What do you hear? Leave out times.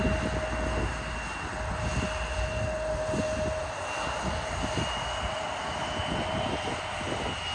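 Embraer E175 regional jet's twin turbofan engines running with a steady high whine over a broad rush as the jet rolls along the runway, growing slowly louder.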